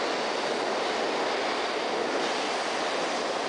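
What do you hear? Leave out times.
New York City Subway train pulling out of a station.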